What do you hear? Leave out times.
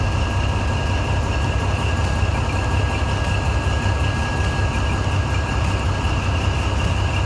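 Boat's diesel engine running steadily underway: a constant low rumble with a faint steady whine above it.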